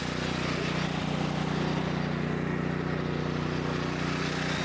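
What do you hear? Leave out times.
14 HP Kohler OHV single-cylinder engine of a 1993 Sears Craftsman lawn tractor idling with rapid, even firing pulses.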